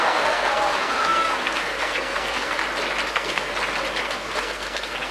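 Audience applauding: a dense patter of many hands clapping that slowly dies down.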